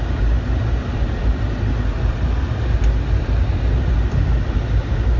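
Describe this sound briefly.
Steady low rumble inside a moving car's cabin: engine and tyres on a snow-covered road.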